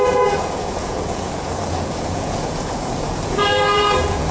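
Car horn honking: two quick toots at the start, then one longer honk about three and a half seconds in, over a steady hiss of rain.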